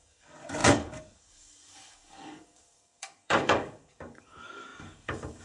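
A door being handled and shut, with separate clunks and knocks: a heavy thump about half a second in, then a sharp click, another heavy knock and a few lighter taps in the second half.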